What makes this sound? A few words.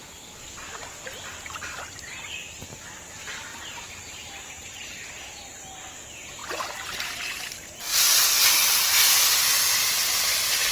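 water pouring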